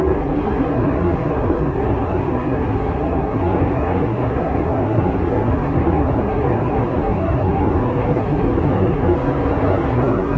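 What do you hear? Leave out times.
Airbus A320 jet engines running at low taxi power: a steady rumble and hiss.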